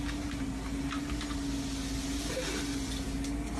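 Weslo treadmill running: a steady motor hum over the rumble of the moving belt, with a few faint ticks.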